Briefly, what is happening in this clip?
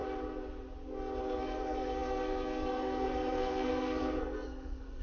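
A GE ES44DC diesel locomotive's air horn sounds two long blasts as the freight train approaches, a steady multi-note chord.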